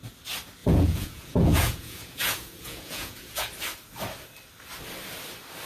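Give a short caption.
Soft footsteps of tabi-clad feet on tatami mats.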